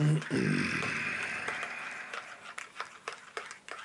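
A man's brief low vocal sound in the first second, then quiet small clicks and mouth noises.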